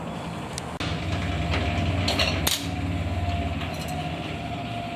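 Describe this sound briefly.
A 1960s Fuller 33 kV on-load tap changer mechanism being run through its taps. A steady low mechanical hum with a faint, slowly falling whine swells and fades as the contact carriages travel along the screw shafts. Sharp clicks sound as the contacts switch.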